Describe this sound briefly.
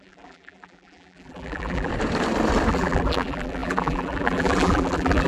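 Wind rushing over the microphone and tyres and frame rattling on the trail as a Lapierre GLP2 electric enduro mountain bike rides singletrack.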